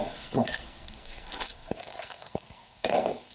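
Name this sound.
spoon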